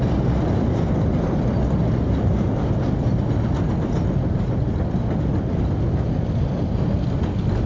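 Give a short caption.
A Chicago 'L' Blue Line rapid-transit train running on elevated track.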